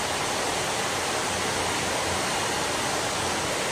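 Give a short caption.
Steady rain: an even, unbroken hiss with no single drops or knocks standing out.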